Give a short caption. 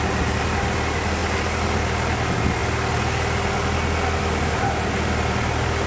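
Engine of a Thai longtail boat running steadily under way, a loud, even drone.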